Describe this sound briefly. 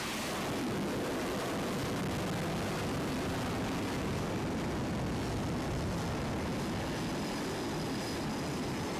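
F/A-18 Super Hornet jet engines running at high power on a carrier flight deck during launches.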